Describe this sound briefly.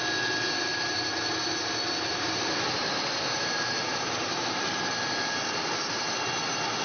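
Industrial band saw resawing a thick slab of koa, the blade cutting steadily through the wood. The cut runs at an even level, a dense hiss with a steady high whine in it.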